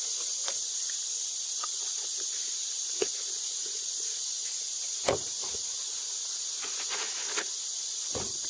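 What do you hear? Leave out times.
Steady high-pitched hiss of an insect chorus, with a few scattered knocks.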